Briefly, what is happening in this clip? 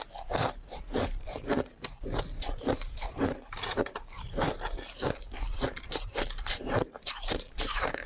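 Close-miked crunching of powdery white ice being bitten and chewed: a dense, continuous run of crisp crunches.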